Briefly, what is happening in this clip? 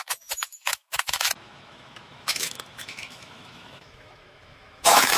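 A car tyre rolling over and crushing objects: cracking, crunching and breaking of plastic and squashing of soft things. It comes in about nine separate short bursts divided by silences, some with sharp loud cracks.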